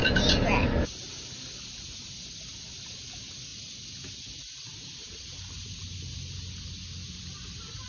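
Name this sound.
car interior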